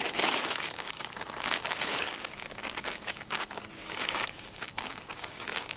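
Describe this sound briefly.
A wooden spoon stirring and scraping in a stainless steel camp mug of tea, with clinks against the metal and a plastic ziplock bag crinkling.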